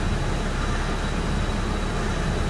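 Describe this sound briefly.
Ford Fiesta's engine idling steadily, with no revving.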